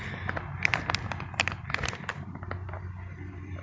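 Foil pouch of motor oil crinkling in faint, scattered clicks as it is squeezed to empty the oil into an engine's oil fill port.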